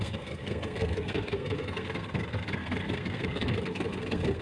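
Small fishing boat's engine idling steadily, with a few light knocks.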